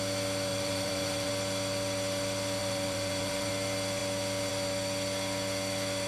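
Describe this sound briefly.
Grain vacuum running steadily while conveying soybeans, its discharge spout pouring beans into a grain trailer: a loud, even hum made of several constant tones that does not change.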